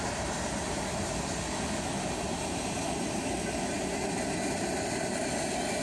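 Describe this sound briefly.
Freight train's tank cars rolling past at speed: a steady, unbroken noise of steel wheels running on the rails.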